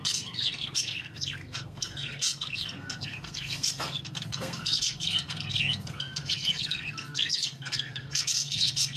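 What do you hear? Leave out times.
Budgerigars chattering: a continuous run of short, high chirps and squawks with no pause.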